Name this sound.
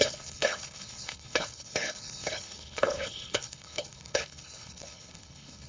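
frying pan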